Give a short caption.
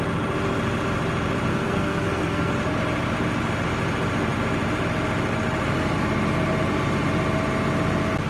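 Heavy machine engine running steadily.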